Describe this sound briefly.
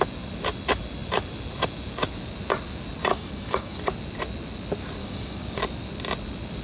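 Knife cutting on a wooden cutting board.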